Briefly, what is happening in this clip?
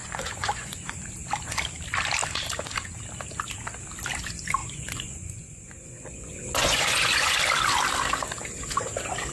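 Hands rubbing and rinsing raw catfish in a plastic basin of water: wet squelching, sloshing and splashing.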